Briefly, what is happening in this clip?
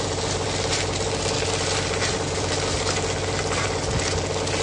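A rice, pea and egg filling sizzling steadily as it fries in an oiled pan, stirred through with a slotted spatula, over a steady low hum.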